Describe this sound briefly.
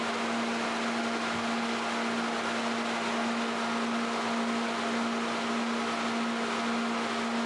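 Lobster warehouse pumps running: a loud, steady low hum over an even hiss that does not change.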